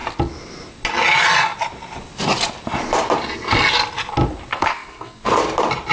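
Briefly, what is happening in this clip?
Chef's knife dicing raw rutabaga on a clear cutting board: a series of sharp knocks as the blade strikes the board, and several short scrapes as the blade is drawn across the board to gather the diced pieces.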